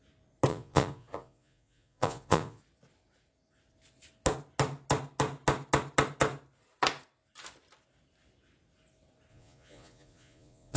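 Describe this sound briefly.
Hand hammer tapping small nails through a thin wooden edging strip into the edge of a plywood board. The taps come in groups: a few single taps.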